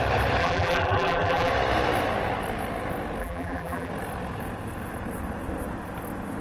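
Blimp's propeller engines running, with an even pulsing beat. The engine sound drops away about one and a half seconds in, leaving a quieter steady background noise.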